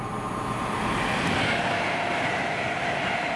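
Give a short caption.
A train running past on the line.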